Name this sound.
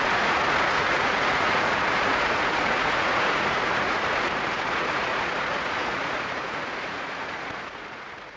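applause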